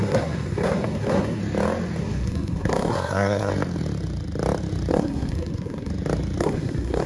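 Bajaj Pulsar 220F's single-cylinder engine revved through an Akrapovic exhaust with its dB killer fitted: a run of quick throttle blips, about two or three a second, with one longer rev about two and a half seconds in.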